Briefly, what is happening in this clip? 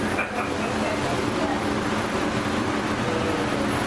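Steady, loud drone of a commercial kitchen's exhaust hood fan running, an even rumble with a low hum that does not let up, with faint muffled vocal sounds from the person now and then.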